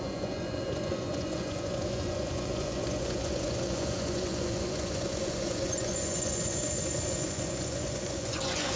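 A steady, dense roar with a droning hum underneath, laid over tornado footage as the sound of the storm; a louder rushing hiss comes in near the end.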